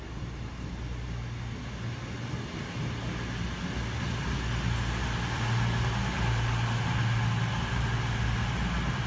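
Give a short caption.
CrossCountry Class 220/221 Voyager diesel multiple unit running into the platform, its underfloor diesel engines and wheel-on-rail rumble growing steadily louder as it draws alongside.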